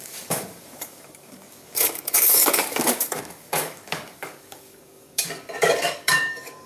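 Dishes and kitchen utensils clinking and clattering on a counter as bowls and plates are moved and set down, in several bursts, with a short ring from a struck dish near the end.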